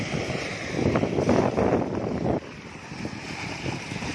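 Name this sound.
wind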